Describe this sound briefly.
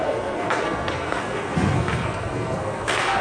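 Ice hockey rink during play: indistinct spectator voices under a series of sharp knocks and cracks from sticks, puck and boards.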